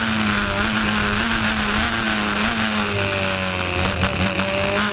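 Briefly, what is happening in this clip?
Racing car engine at full throttle, heard from the cockpit. Its pitch climbs through the revs and drops abruptly at several upshifts.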